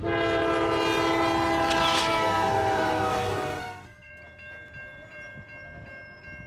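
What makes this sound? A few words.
train horn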